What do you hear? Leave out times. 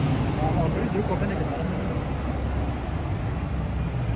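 City street ambience: steady road traffic with vehicles passing, a low rumble that swells and fades a few times, and indistinct voices of passersby.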